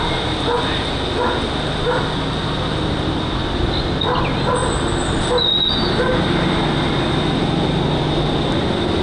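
A dog barking faintly and repeatedly, in two short runs of barks about two-thirds of a second apart, over steady outdoor background noise.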